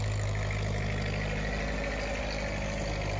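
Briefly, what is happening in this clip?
A boat's engine running steadily with a low drone, with churning water rushing around the hull.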